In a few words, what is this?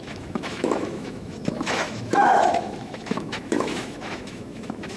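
tennis rally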